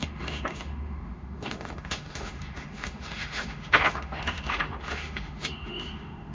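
Paper pages of a picture book being handled and turned: faint rustling with small clicks, and one louder flap of pages about three and a half seconds in.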